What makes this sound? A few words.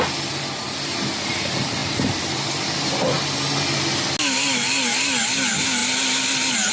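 angle grinder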